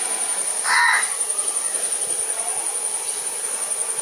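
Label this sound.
bird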